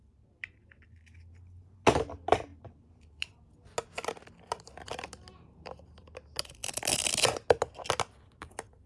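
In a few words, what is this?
velcro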